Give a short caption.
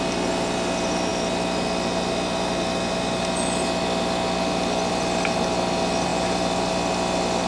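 A steady mechanical hum made of several steady tones.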